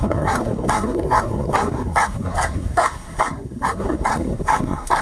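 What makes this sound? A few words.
dog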